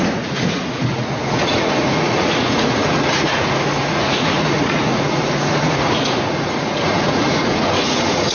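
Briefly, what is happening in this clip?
Dual-position multi-spot mesh welding machine at work: a loud, steady hissing mechanical noise with occasional knocks.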